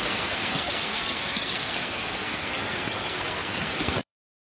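Steady outdoor background hiss with a few faint high chirps about one and a half seconds in. It cuts off to silence near the end.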